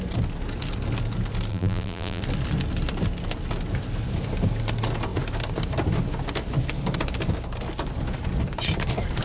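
Rain pattering on a car's roof and windscreen, a dense run of irregular small ticks, over the steady low rumble of the car driving slowly along a rough dirt track.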